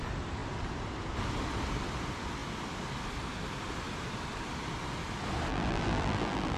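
Steady rush of a river running high and fast after heavy rain, a little louder near the end.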